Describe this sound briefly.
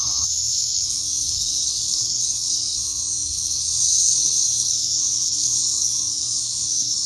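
Chorus of periodical cicadas.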